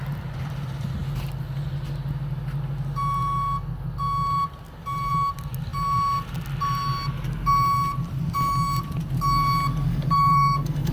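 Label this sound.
backup alarm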